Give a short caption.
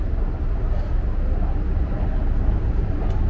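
Escalator running, a steady low rumble and hum while riding it.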